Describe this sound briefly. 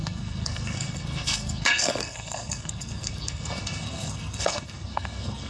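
Metal spoon and wooden spatula tossing a mango and sea snail salad in a stainless steel bowl.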